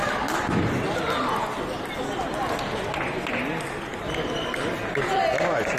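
Table tennis balls clicking sharply against tables and bats at irregular intervals from play on other tables, over a background murmur of voices.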